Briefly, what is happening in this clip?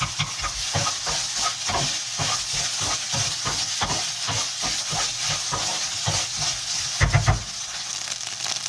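Shrimp fried rice sizzling in a hot wok while a spatula stirs and tosses it, with rapid knocks and scrapes against the wok.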